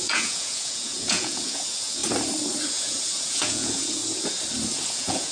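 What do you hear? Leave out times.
A hoe chopping into loose dry soil.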